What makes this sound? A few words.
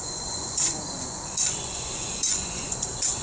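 horn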